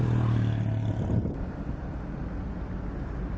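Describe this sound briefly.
Car engines idling and pulling forward in a queue, over a steady low traffic rumble.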